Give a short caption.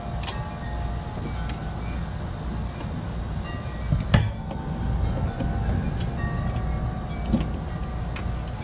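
Hand wrench working the centre blade bolt of a Honda HRX217 mower: a few sharp metal clicks and knocks.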